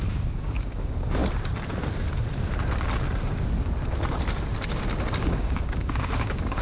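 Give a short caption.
Heavy wind rush on a helmet-mounted GoPro's microphone as a downhill mountain bike rolls fast down a dirt forest trail, with tyre noise and scattered knocks and rattles from the bike over bumps.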